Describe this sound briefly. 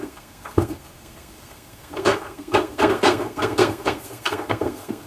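A laser cutter's long cover panel being set onto the machine's body and pressed into place: a few faint knocks.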